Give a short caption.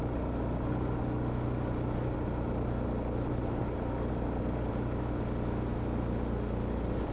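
A vehicle's engine running at fairly steady revs while driving, with road noise underneath.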